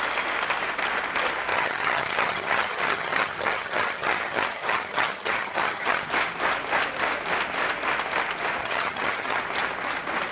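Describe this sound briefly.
Audience applauding at length.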